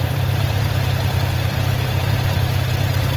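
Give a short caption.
Motorcycle engine idling steadily while stopped, a constant low hum with no revving.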